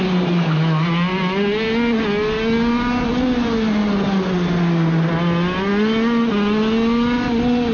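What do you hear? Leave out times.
125cc two-stroke KZ shifter kart engine (TM Racing KZ-R1) heard onboard at racing speed, its revs climbing and falling again and again through the corners.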